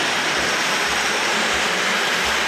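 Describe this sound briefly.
Hornby 00-gauge model train, two Class 5 locomotives pulling a rake of coaches, running on the track: a steady rushing rumble of wheels and motors that slowly grows a little louder.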